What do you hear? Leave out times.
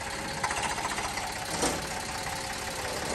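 JCB 3DX backhoe loader's diesel engine running steadily at work.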